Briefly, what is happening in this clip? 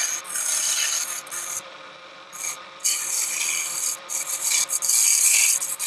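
Turning tool cutting a spinning pine blank on a small benchtop wood lathe: a scraping hiss in short, irregular passes with brief lulls, over the lathe's steady hum.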